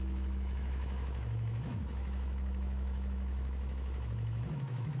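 Very loud, steady deep bass tones from a stacked DJ box speaker system, with a brief downward slide about two seconds in; near the end the bass changes to a throbbing pattern.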